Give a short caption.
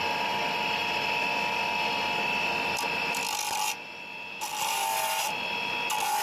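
Electric motor spinning a grinding disc against pink rock salt, running steadily with a whine.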